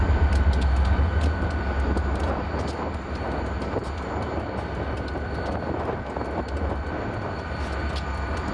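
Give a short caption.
Several Indiana & Ohio Railway diesel-electric locomotives idling while standing still.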